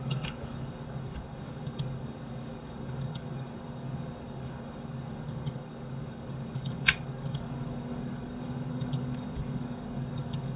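Computer mouse clicks with a Shift key held, one every second or two and often in quick pairs, over a faint steady low hum.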